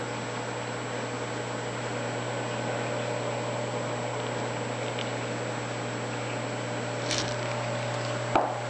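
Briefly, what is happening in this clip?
Aquarium pumps and filters running, a steady low hum, with a few short clicks and knocks from handling the camera.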